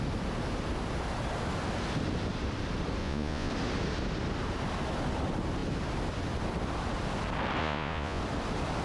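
Loud, steady wind noise from airflow rushing over a GoPro's microphone in wingsuit flight, a dense low buffeting that does not let up.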